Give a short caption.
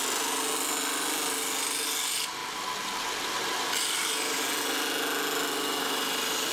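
Planer-knife sharpening machine running: a long planer knife clamped in the carriage is pushed back and forth along the spinning grinding wheel, a steady grinding hiss over the hum of the belt-driven wheel. The grinding changes character a few times as the carriage changes direction.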